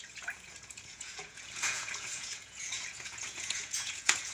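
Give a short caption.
Purple swamphen bathing in a plastic basin of water.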